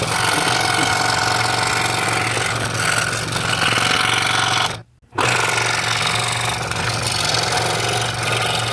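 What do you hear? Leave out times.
Scroll saw running, its reciprocating blade cutting small slots in a thin patterned workpiece, over a steady low motor hum.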